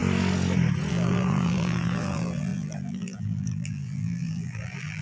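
An engine running steadily nearby, loudest about half a second in and then gradually fading, with a few light clicks in the second half.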